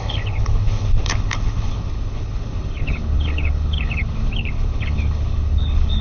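Cast with a baitcasting reel: a brief high whir of the spool paying out line, then two sharp clicks about a second in. Small birds chirp in short falling notes over a low, steady rumble.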